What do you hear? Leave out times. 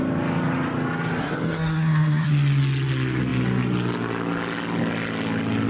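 Airliner engine noise: a loud, steady drone whose several pitches slide slowly up and down.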